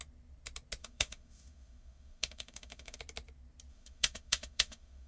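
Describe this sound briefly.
Royal Kludge RK F68 low-profile mechanical keyboard.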